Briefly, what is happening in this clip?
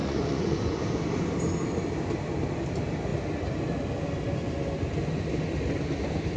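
Passenger train rolling through a station, with a steady rumble of wheels on rails and coaches clattering past.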